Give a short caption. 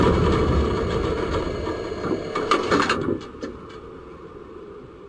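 Tram heard from inside the driver's cab, running and braking hard.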